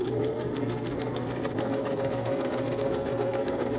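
Sewing machine stitching steadily at speed: a rapid, even clatter of needle strokes over the hum of its motor.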